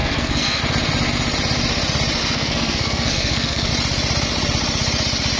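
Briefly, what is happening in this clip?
Homemade engine-driven circular saw bench running steadily while its large blade rips lengthwise through a timber beam.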